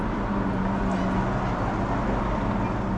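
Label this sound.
engine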